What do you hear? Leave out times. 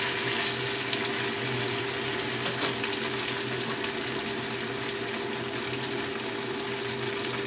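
Tofu frying in hot oil in a black wok: a steady sizzle throughout, with a steady hum underneath.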